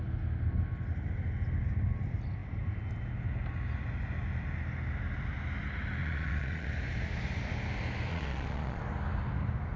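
Outdoor ambience: a steady low rumble with a passing vehicle, its noise swelling through the second half, loudest a couple of seconds before the end.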